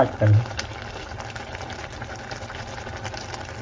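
Water boiling in a stainless saucepan full of blanching leafy greens: a steady bubbling hiss with a few faint pops.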